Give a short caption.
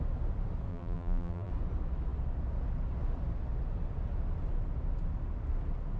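Inside the cab of a MAN TGX lorry cruising at about 50 mph on a wet motorway: a steady low engine drone with tyre and road noise.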